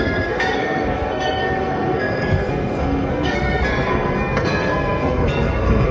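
Bells of the Munich Rathaus-Glockenspiel playing a slow tune, a new note struck about every half second to second and each one ringing on. A low, gusty rumble runs underneath.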